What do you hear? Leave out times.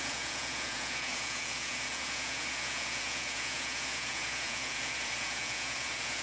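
Large sawmill band saw running and cutting lengthwise through a teak slab: a steady, loud mechanical noise.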